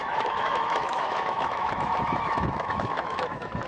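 Crowd cheering and shouting, with a steady high tone held over it for about three and a half seconds.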